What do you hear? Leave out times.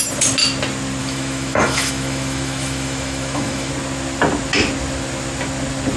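Hammer blows on the steel lower control arm and new ball joint of a Ford F-150 while the ball joint is being driven into the arm.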